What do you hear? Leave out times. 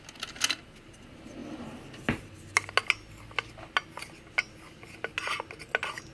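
Wooden spoon stirring a liquid in a stainless steel saucepan, scraping and tapping against the pot's sides in irregular clicks and knocks.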